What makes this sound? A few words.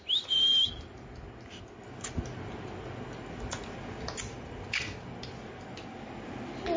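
whistle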